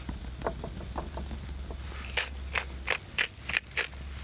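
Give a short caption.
Hand pepper mill grinding over a roast.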